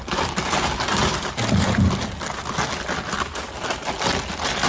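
Clear plastic bags crinkling and rustling as they are handled and pulled off parts during unwrapping, an irregular crackle throughout.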